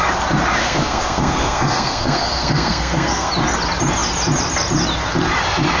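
Fixed-spool fishing reel being wound on a feeder rod, an even run of low clicks about three a second. A few faint bird chirps sound in the middle.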